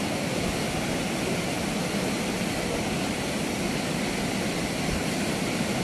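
Water pouring through the open gates of a river barrage and churning below them: a steady, even rush of water noise.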